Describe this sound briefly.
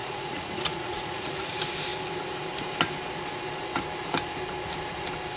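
Sparse, irregular small clicks and taps as a screwdriver is worked in among the metal parts inside an open stereo receiver, over a faint steady hum.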